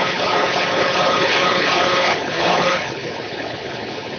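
Hand-held electric stick blender running in a steel mug of milky coffee, frothing it, with a steady motor whine; it stops about three seconds in.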